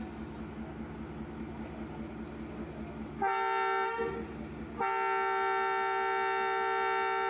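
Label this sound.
train horn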